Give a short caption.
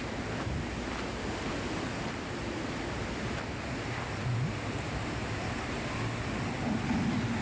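Steady rushing of a river's flowing water, a dense even noise.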